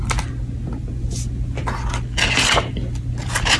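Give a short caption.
Paper rustling as a page of a hardcover picture book is turned.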